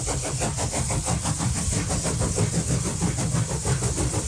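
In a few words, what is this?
engine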